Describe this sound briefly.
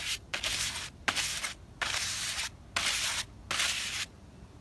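A paint-loaded pine-needle brush swishing and dabbing against paper.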